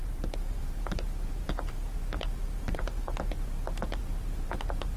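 Footsteps of several people walking on a hard floor: a string of sharp, uneven clicks, two to four a second, including high heels, over a steady low room hum.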